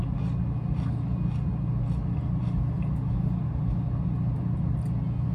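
Steady low mechanical hum with a few faint clicks over it.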